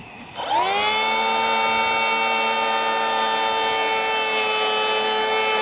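DeWalt DCP580 cordless power planer spinning up with a rising whine about half a second in, then running at full speed with a steady high whine as it is pushed along a wooden ridge beam, set to its shallowest cut to flatten the beam's uneven underside.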